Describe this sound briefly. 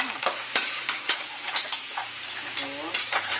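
Spatula stirring shrimp, crab and corn in a large stainless steel pan, knocking and scraping against the metal many times over a steady sizzle of frying.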